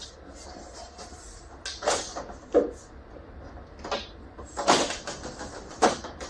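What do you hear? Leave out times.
Clear protective plastic film crinkling and crackling in short, irregular bursts as it is handled on a camper's aluminium skin.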